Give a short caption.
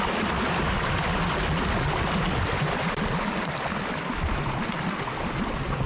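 Shallow woodland stream running over gravel and stones.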